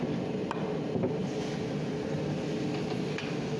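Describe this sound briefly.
Steady hum and whir of shoe-factory machinery, with a few faint knocks.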